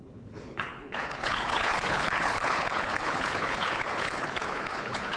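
An audience applauding, starting about a second in and keeping up steadily.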